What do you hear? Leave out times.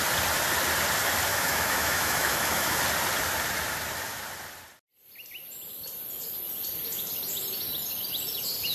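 A mountain stream rushing over mossy boulders, a steady even rush of water.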